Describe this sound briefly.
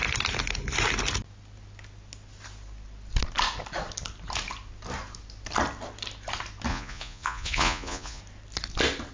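Hands crushing a hardened crust of blue slime into fragments, a dense run of crackling and crunching.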